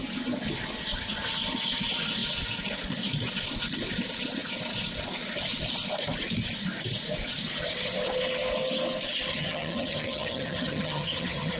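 Ride-on miniature railway train running along the track: a steady rushing rumble of wheels on rail, with frequent sharp clicks and knocks and a faint steady whine in the second half.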